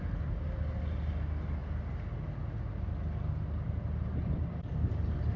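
Low, steady rumble of a small harbour tug's engine idling, with some wind on the microphone.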